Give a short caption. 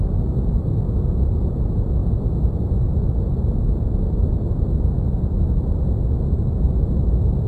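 Steady low rumbling noise, like brown noise, forming a spaceship-cockpit ambience; it does not change at all. Faint steady high tones sit above it.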